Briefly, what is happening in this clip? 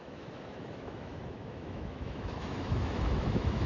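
Ocean surf breaking and washing up the beach, with wind buffeting the microphone in low gusts.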